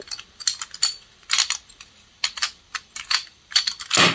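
Light plastic clicks and taps as the Fisher-Price cassette player's plastic push-button keys are worked into their plastic frame: about a dozen irregular clicks, with one louder snap about four seconds in.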